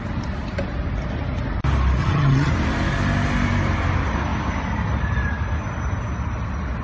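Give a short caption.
Steady low rumble of road traffic.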